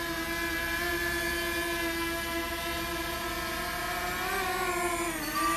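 Small quadcopter drone's propellers running in a steady whining hum. The pitch rises slightly and then dips near the end.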